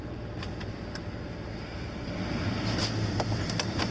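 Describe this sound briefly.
Dacia Logan MCV engine idling after a cold start in deep frost, heard from inside the cabin.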